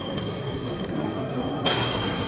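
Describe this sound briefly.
A basketball referee's whistle blast.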